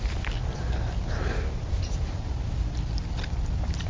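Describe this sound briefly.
Steady low rumble of wind on the microphone, with a few faint clicks and rustles of rod, line and reel handling as a small largemouth bass is drawn to the bank and lifted out on the line.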